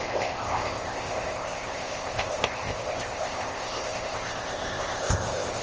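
Steady rush of water flowing in a shallow creek, with a low rumble underneath and a few faint splashes from feet wading through the water.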